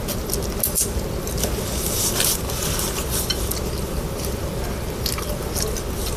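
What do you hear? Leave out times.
A person eating fried noodles: chewing with a few short, sharp mouth noises.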